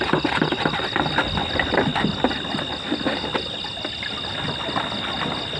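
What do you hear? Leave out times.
Water and pesticide mix sloshing and splashing in a plastic sprayer tank, with irregular small knocks from handling the container. A steady high insect trill continues behind.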